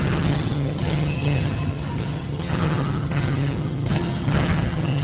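A volleyball thudding and bouncing on a hardwood gym floor several times at irregular intervals, echoing in the hall, with a few brief sneaker squeaks.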